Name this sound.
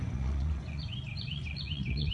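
bird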